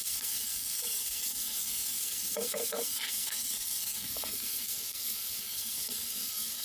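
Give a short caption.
Food sizzling as it fries in a pan, with a few sharp clinks of a utensil against the pan.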